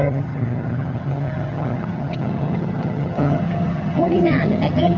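Unclear voices calling out, briefly near the start and again for about two seconds past the middle, over a steady low engine-like hum.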